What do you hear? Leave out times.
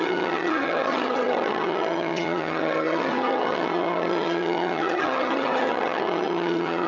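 A ring of ten full-circle church bells rung in rounds: each bell strikes in turn from the highest to the lowest, so a descending scale of ten notes repeats over and over at an even pace, heard from the ringing chamber beneath the bells.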